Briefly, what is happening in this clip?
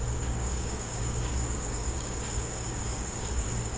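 Steady background noise with no events: a constant high-pitched whine over hiss and a low hum.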